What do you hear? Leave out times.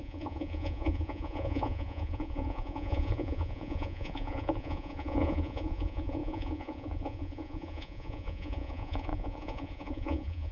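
Fishing boat at sea: engine running under a steady rumble of wind and water.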